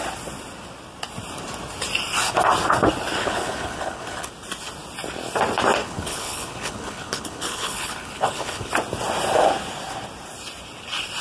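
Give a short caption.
Pages of a paperback colouring book being turned one after another.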